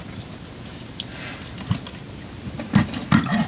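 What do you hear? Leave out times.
Handling noise: scattered clicks, light knocks and rustling as objects are moved about close to the microphone.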